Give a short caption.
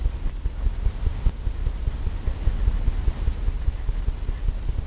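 A steady low rumble of background noise.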